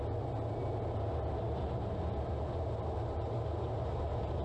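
Steady low rumble of engine and rushing air heard inside a fighter jet's cockpit in flight.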